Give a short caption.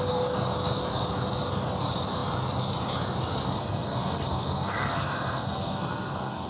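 Crickets chirring in a steady, continuous high-pitched chorus, with a low hum underneath: night-time ambience.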